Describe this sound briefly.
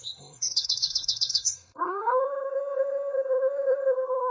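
Songbirds chirping and singing fast trills.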